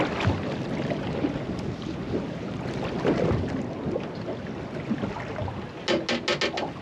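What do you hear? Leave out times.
Wind on the microphone and water lapping against a small boat's hull on the drift.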